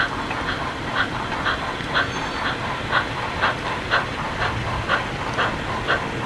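Sound-equipped HO-scale steam locomotive chuffing steadily at about two chuffs a second through its small onboard speaker, over a low rumble of the train rolling on the track.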